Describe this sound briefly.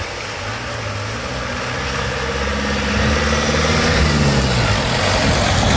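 Vehicles crossing a shallow road ford.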